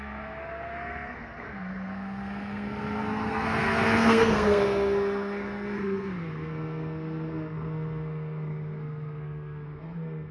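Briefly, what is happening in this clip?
Suzuki Swift Sport ZC32S's 1.6-litre four-cylinder engine accelerating toward and past, breathing through a straight Remus mid pipe with no silencers and an Ultersport rear silencer.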